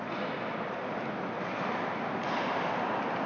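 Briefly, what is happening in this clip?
Steady reverberant ice-rink noise during a hockey game: skate blades scraping the ice over the hall's echo.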